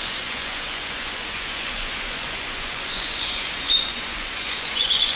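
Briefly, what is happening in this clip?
Birds chirping and trilling: many short, high-pitched calls and quick trills, one after another, over a faint steady hiss.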